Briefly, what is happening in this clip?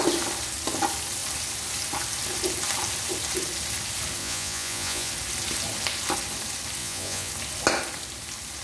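Ground pork with garlic and onion sizzling in a steel wok, stirred with a spatula that scrapes and knocks against the pan now and then.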